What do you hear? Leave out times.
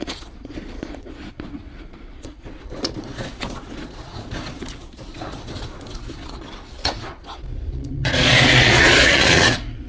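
Thick freezer frost crunching and crackling in scattered, quieter bursts.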